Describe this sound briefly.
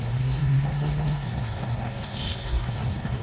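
Steady, shrill insect chorus.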